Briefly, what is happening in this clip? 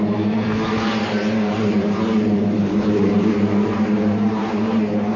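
Engines of a pack of Lightning Rod oval racing cars running at speed as they stream past on the track, several engines together in one steady, loud drone.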